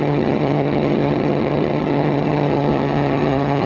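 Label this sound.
airplane engine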